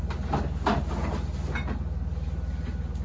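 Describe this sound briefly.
A few light knocks and clicks of kitchen handling over a steady low hum.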